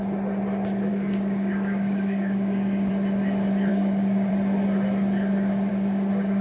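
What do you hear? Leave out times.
A 1979 Litton microwave oven starting up and working again after its failed door switch was replaced.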